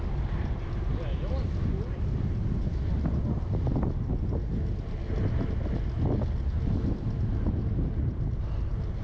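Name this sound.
wind noise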